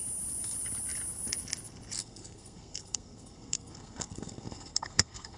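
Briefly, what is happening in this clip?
Outdoor ambience.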